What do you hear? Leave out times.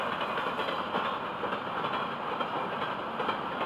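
Florida East Coast Railway freight cars rolling past close by.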